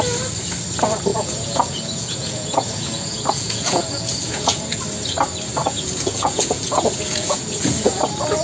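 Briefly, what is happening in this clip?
Chickens, hens and roosters, clucking as they feed, with many short sharp taps of beaks pecking at the ground.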